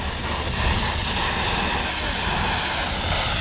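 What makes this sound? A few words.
rain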